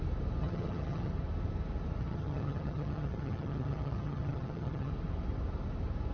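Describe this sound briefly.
Helicopter cabin noise in steady flight: a loud, even rumble of the engine and rotor with a thin, steady high whine over it.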